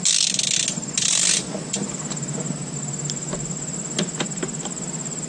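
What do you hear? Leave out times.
Crickets chirping steadily in the background.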